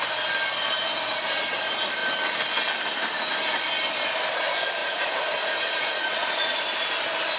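Empty steel coal gondolas of a freight train rolling past at close range: a steady rush of wheels on rail, with faint, thin wheel-squeal tones held over it.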